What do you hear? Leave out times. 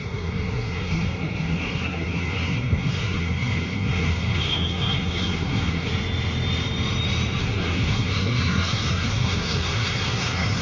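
Dash 8-102 turboprop engines starting.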